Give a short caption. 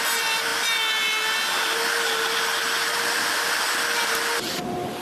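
Table-mounted router with a bearing-guided bit running and cutting, as the ipe steering-wheel hoop is fed around the bit against its template.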